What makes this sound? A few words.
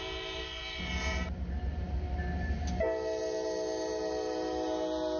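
train horn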